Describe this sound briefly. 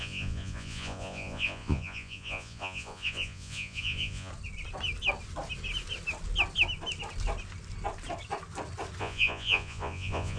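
A flock of 10-day-old broiler chicks peeping, with many short, high peeps overlapping without a break.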